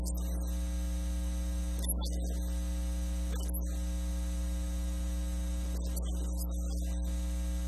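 Steady electrical mains hum with its overtones.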